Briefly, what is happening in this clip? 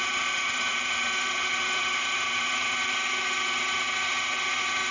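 Surface grinder wheel grinding the outside of a hardened steel drill bushing spun on a tapered mandrel by an electric centers drive: a steady whine over a grinding hiss.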